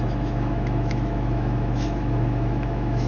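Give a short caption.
Soapstone marker in a steel holder writing on a hard surface: a few faint, light scrapes and ticks over a steady low electrical hum.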